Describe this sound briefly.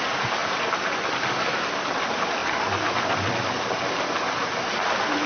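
Steady rushing noise like running water, with a few faint clicks.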